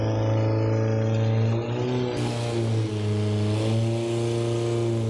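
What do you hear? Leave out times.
Portable fire pump engine running flat out at a steady high pitch while it drives water through the hoses.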